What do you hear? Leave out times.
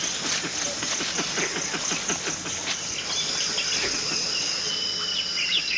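Rainforest insect chorus: a steady high buzzing drone with rapid, dense pulsing.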